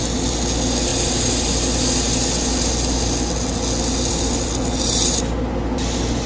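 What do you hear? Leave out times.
Dry black sesame seeds rustling and rubbing in a bowl, a steady hiss with two brief brighter spells.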